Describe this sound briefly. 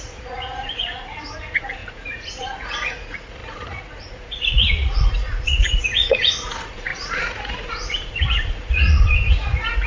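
Red-whiskered bulbuls calling: a stream of short chirping notes, several birds overlapping.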